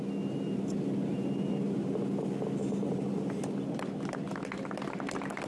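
Scattered hand claps from a small golf gallery, starting about three and a half seconds in and growing denser, over a steady low outdoor murmur; a few faint short chirps sound early on.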